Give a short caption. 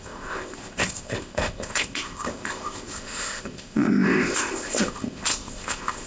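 Close-up eating sounds: wet chewing and lip smacking on mouthfuls of rice and pork curry eaten by hand, a quick run of small clicks. Three brief, louder voiced noises stand out.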